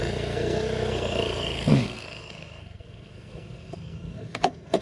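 A motor vehicle's engine running close by, loud with a brief swell about two seconds in, then fading away. Near the end, three sharp knocks.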